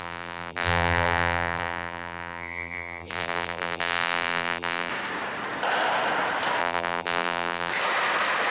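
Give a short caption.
Ice hockey in play: skate blades scraping on the ice and sticks and puck clacking.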